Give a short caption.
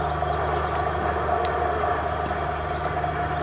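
Steady outdoor background noise with a constant low hum, and short high chirps scattered through it.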